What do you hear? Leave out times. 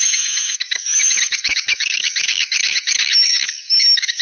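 Swiftlet roosting-lure sound ('suara inap'): a dense, continuous chorus of edible-nest swiftlet chirps and twitters, mixed with rapid clicking, played to draw swiftlets in to roost in a swiftlet house.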